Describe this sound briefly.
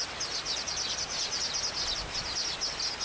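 Baya weavers chattering.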